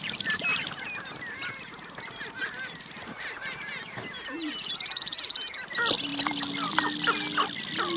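Sharp-tailed grouse on a lek calling in a rapid, overlapping chatter of short clucks and chirps. About six seconds in, a louder, low, long held tone joins, shifting pitch in small steps, with the clucking going on over it.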